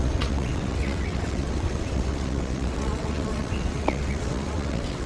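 Steady low outdoor background rumble with a few faint, short high chirps and one sharp tick about four seconds in.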